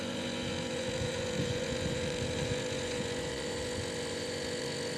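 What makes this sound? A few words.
compressor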